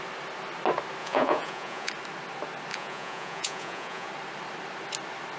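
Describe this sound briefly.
Sharp clicks and knocks from scissors snipping yarn and a glass bottle being handled.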